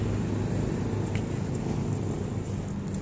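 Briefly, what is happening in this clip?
A steady low engine drone in the background.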